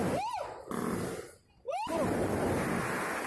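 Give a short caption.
Aerial fireworks going off in quick succession: loud dense bangs and crackle.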